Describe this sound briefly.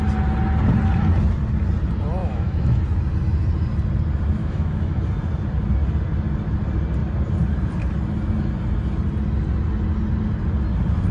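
Steady low rumble of tyre and engine noise inside the cabin of a car moving at highway speed.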